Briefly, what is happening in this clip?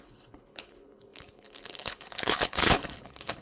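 Light rustles and taps of trading cards being handled.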